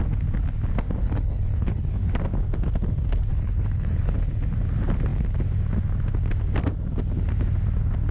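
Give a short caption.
Heavy wind noise buffeting the microphone on a touring motorcycle riding at highway speed, with the engine running steadily underneath.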